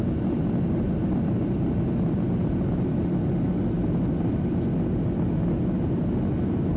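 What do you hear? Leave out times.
Steady cabin noise inside a Boeing 737-700 in flight: the low rush of its CFM56-7B jet engines and the air streaming past the fuselage, with a steady low hum running through it.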